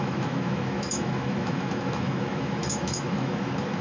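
Computer mouse clicks from a Logitech MX Master 2S, three short clicks: one about a second in and two in quick succession near the end, over a faint steady room hum.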